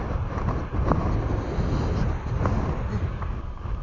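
Wind buffeting a body-worn camera's microphone in a steady low rumble, with a few light knocks, one about a second in and another near the middle.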